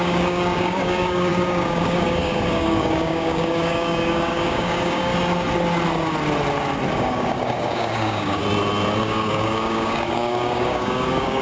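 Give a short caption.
Yamaha 100J two-stroke kart engine heard on board at racing speed.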